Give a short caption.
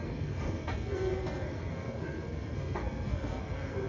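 Freight wagons of a Tasrail train, container flats and cement tank wagons, rolling past: a steady rumble of wheels on rail with scattered clanks.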